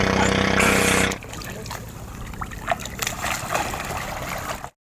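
A steady engine hum that stops abruptly a little over a second in, followed by quiet splashing and trickling water from a swimmer moving beside a boat.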